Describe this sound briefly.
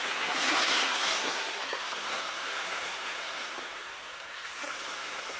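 Small Baltic Sea waves breaking softly on a sandy beach. The surf swells and fades.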